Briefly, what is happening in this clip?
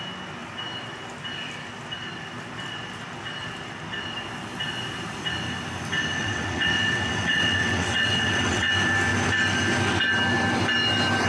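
A MARC diesel-hauled commuter train approaching and passing close by, growing louder as it arrives. Its wheels click rhythmically over the rail joints under a steady high whine.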